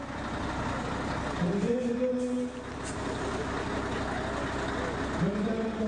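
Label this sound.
crowd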